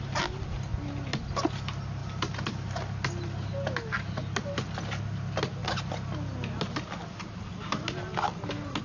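Irregular sharp clicks and cracks, several a second and uneven in strength, with a few short low chirps gliding between them, over a low hum that stops about seven seconds in.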